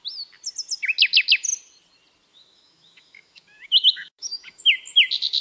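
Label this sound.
songbird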